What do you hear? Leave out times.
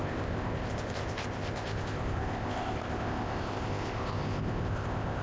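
Steady street-market background noise.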